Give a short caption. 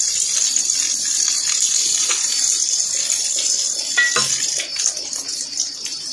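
Water running and splashing from a pipe into a freshly dug pond pit, over a steady high drone of insects. A few short knocks from pipes being handled.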